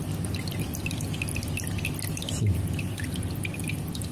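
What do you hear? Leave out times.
Water dripping and bubbling in a small fry tank: many quick, irregular little drips and bubble pops over a low steady hum.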